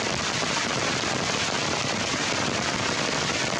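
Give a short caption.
Heavy rain pouring onto a leafy tree canopy, a steady, even hiss with no change throughout.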